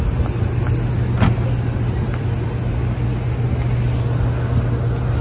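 A car engine idling with a steady low hum. A single sharp click about one and a half seconds in.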